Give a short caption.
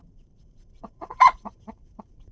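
Hen clucking as her chicks feed.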